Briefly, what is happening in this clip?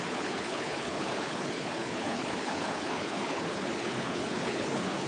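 A steady, even rushing noise that holds the same level throughout.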